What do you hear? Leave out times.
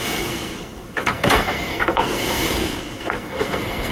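Hands working plastic headlight parts and wiring in a pickup's engine bay: scattered sharp plastic clicks and knocks, with a few short stretches of soft rubbing noise between them.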